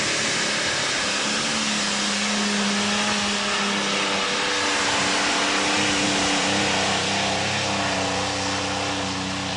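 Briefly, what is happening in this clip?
Free-class (2.5 t) pulling tractor, the 'Green Monster', at full throttle through its pull.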